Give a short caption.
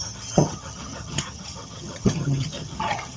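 Soft grass broom swept across the floor in quick strokes, each a brushy swish.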